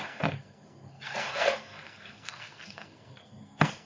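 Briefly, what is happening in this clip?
A slotted litter scoop digging and sifting through granular cat litter in a plastic litter box: a run of gritty scraping and rustling strokes.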